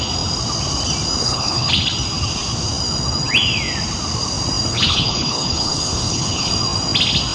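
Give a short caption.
Forest ambience.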